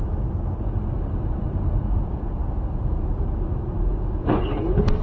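Steady road and engine noise of a car driving on a highway, heard from inside the cabin, with a short louder sound whose pitch bends about four and a half seconds in.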